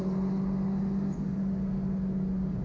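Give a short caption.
Car engine heard from inside the cabin, accelerating hard through the gears.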